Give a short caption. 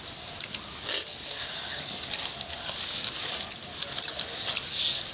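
Instant noodles being slurped and chewed, with short sharp clicks and taps of plastic forks.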